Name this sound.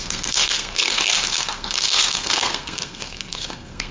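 card pack wrapper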